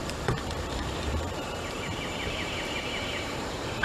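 A sharp click about half a second in, then a faint, rapid high trill, and near the end a wild turkey gobbler breaks into a loud gobble that falls in pitch.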